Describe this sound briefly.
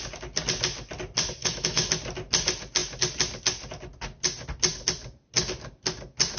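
1955 Olympia SM3 manual typewriter being typed on in quick bursts of key strikes, with short pauses between runs.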